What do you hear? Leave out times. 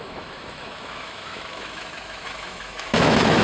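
Aerial firework shells bursting overhead.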